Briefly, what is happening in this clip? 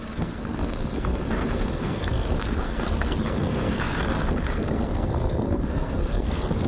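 Scott Ransom 910 mountain bike descending a dirt trail, heard from a GoPro riding on it: a constant rush of wind on the microphone, tyres rolling over the ground, and many small rattles and clicks from the bike over bumps.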